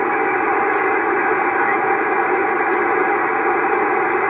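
Steady static hiss from the speaker of a homemade vacuum-tube 40-meter shortwave receiver as it is retuned. The receiver's plate voltage has just been dropped to 12 volts, which has shifted the 12BE6 oscillator off frequency.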